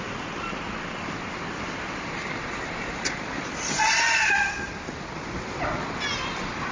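Steady city street traffic noise, with one brief, loud, high wavering call about three and a half seconds in.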